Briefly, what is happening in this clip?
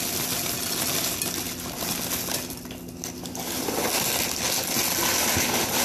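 Plastic liner bag of a cereal box crinkling as it is opened and handled.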